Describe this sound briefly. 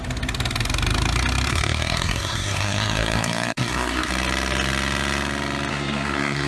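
A tractor engine idles steadily.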